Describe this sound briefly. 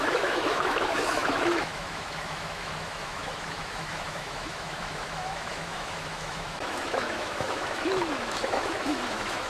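Shallow rocky stream flowing and trickling steadily.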